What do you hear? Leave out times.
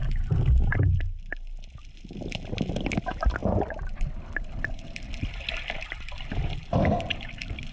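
Water gurgling and sloshing around an underwater camera.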